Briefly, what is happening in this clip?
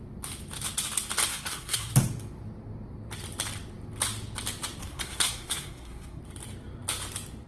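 Plastic 3x3 speedcube, a Cubicle Valk, being turned fast by hand in a timed solve: quick runs of sharp clicking and clacking layer turns, broken by a couple of brief pauses.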